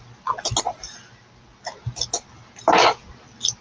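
Computer mouse clicking: scattered, irregular light clicks as the mouse is worked. A short, louder noise comes about two and a half seconds in.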